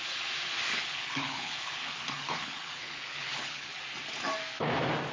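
Raw chicken pieces sizzling in onion-tomato masala in an aluminium kadai as a steel ladle stirs and scrapes them, with a few short ringing knocks of the ladle against the pan and one louder, harsher burst about four and a half seconds in.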